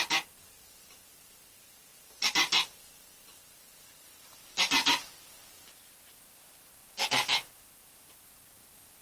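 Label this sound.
goat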